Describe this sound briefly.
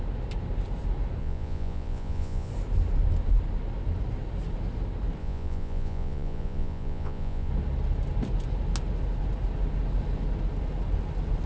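Car cabin noise while driving on wet pavement: a steady low rumble of engine and tyres, swelling briefly a few times, with a few faint ticks.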